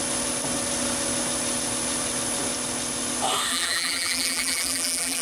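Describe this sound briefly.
Chinese mini lathe starting up and running steadily while a twist drill in the tailstock chuck drills into a brass bar, cutting the core hole for an 8 mm thread. A steady high whine runs over the motor's hum.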